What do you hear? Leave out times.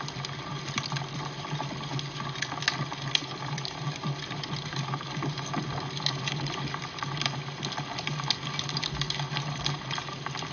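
Fire crackling: frequent irregular sharp pops and snaps over a steady rushing hiss and a low hum.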